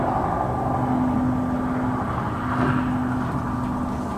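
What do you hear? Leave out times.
Steady low hum of a running engine.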